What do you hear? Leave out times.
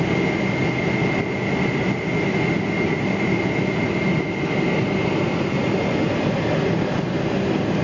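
Steady cabin noise of a Boeing 777-300ER on approach, heard from a window seat beside its GE90-115B engine.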